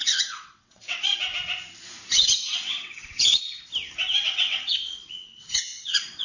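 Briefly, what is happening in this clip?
Rosy-faced lovebirds chirping loudly.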